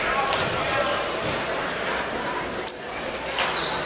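Basketball free throw in a gymnasium over a steady crowd murmur. Near the end the ball hops on the rim a couple of times before dropping in, and sneakers squeak as players move into the lane.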